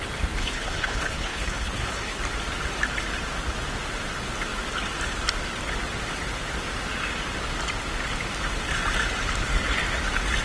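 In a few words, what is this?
creek water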